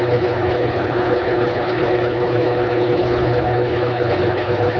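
Steady background hum of several even tones over a faint hiss, unchanging throughout: room tone with a running appliance or fan.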